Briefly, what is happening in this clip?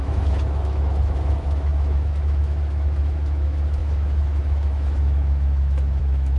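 A car driving: a heavy, steady low rumble of engine and road noise with shifting engine tones.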